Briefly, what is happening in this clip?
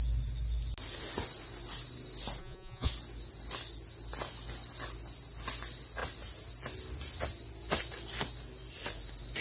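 A steady, high-pitched chorus of insects.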